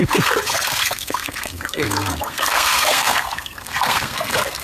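Shallow muddy water splashing and sloshing irregularly as people wade through it and grope in it by hand, louder for about a second past the middle.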